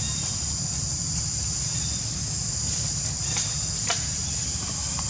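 Steady high-pitched drone of insects in the forest, over a low rumble, with a few faint clicks.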